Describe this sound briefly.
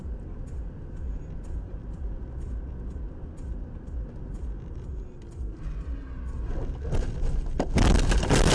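Car crash heard from inside the car: steady road rumble with a faint regular ticking.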